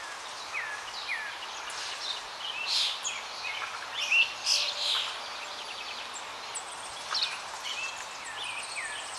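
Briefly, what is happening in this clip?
Many small birds chirping in short, irregular calls over a steady outdoor hiss.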